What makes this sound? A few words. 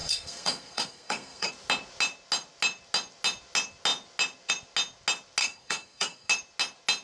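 hammer on anvil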